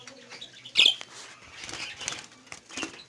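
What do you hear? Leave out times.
Budgerigars chirping in short high bursts, with wing-flapping and a few sharp knocks and rustles as the cage and clay-pot nest are handled.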